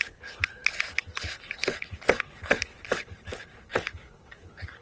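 Chef's knife slicing okra into rounds and striking a wooden cutting board: a quick, uneven run of short strokes, several a second, that stops near the end.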